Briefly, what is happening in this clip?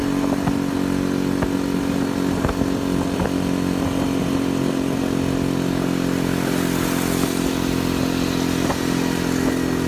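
Yezdi motorcycle engine running at a steady, even pitch while cruising, heard from the rider's seat.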